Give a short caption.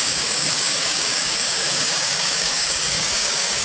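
Loud, steady hiss of steam escaping from LNER J27 0-6-0 steam locomotive No. 65894 as it stands with steam blowing off.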